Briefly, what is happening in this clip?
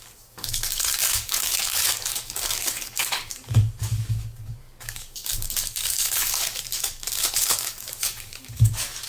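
Foil trading-card packs being torn open and their wrappers crinkled, with cards handled in between.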